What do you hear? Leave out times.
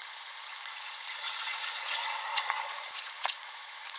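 Small screws being turned out of an aluminium equipment chassis with a screwdriver.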